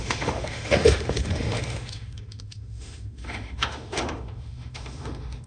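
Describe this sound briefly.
Irregular small clicks and scrapes of a hand screwdriver and loose screws being worked at a pickup truck's headlight trim.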